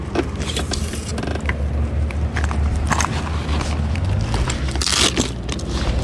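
Scattered small clicks, scrapes and knocks from gear being handled in a kayak, over a steady low rumble, with a louder rushing burst about five seconds in and a few sharper knocks near the end.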